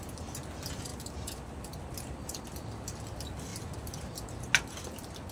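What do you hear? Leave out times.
People eating from a shared metal tray.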